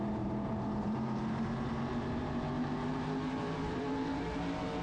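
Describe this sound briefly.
SK Modified race car's V8 engine at racing speed, heard from inside the cockpit.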